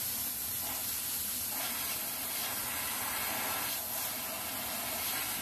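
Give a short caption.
Compressed-air blowgun hissing steadily as it blows dust out of a pickup's cabin air ducts through the air-filter housing.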